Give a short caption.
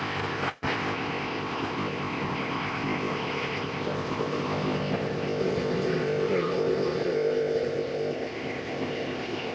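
Tractor-driven Batala paddy thresher running steadily at work, a continuous mechanical din from the drum and belt drive.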